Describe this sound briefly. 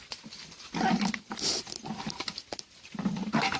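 Bare feet and hands sloshing and squelching in a shallow, muddy stream.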